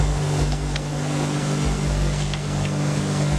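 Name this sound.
censor bleep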